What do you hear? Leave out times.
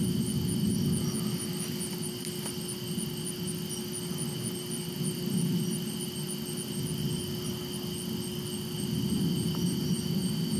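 Night insects chirping in a fast, even pulse that goes on steadily, over a low, swelling and fading rumble.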